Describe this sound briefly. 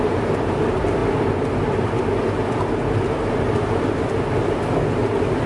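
Steady, loud rumbling noise with no break or change, heaviest in the low and lower-middle range.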